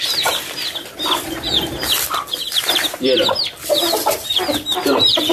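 Chicks peeping over and over in short, high chirps, several a second, with a hen's lower clucks now and then.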